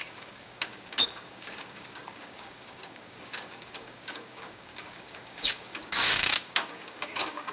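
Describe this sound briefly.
Scattered small clicks and taps of hands fitting wires to a circuit breaker at an open breaker panel.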